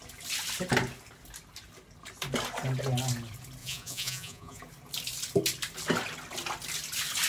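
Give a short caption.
Water scooped from a plastic bucket with a mug and poured over a dog's wet coat, in repeated irregular splashes while the dog is rinsed during its bath.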